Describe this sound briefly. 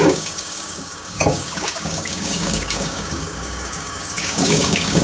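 Tap water running into a kitchen sink, with several sharp clattering knocks.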